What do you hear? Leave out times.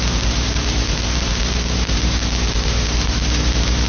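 Low, steady electrical hum under a hiss, the background noise of an old videotape transfer.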